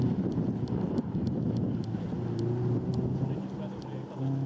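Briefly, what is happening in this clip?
Subaru Impreza rally car's flat-four engine revving hard on a gravel stage.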